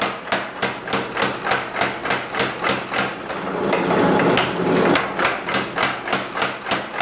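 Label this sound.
power hammer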